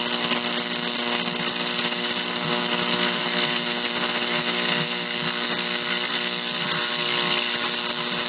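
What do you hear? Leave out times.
12,000-volt electric arcs buzzing and sizzling steadily where the electrodes touch the ends of a battery, over a steady electrical hum.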